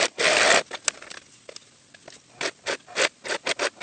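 Muslin fabric rustling and scratching as it is handled and pulled at the sewing machine: one longer rustle near the start, then a quick run of short scratchy strokes.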